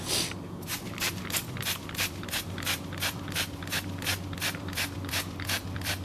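Rapid, regular short hissing sprays, about four a second, of melted cocoa butter from a makeshift hand sprayer onto frozen mousse, building a velvet finish. A steady low hum runs underneath.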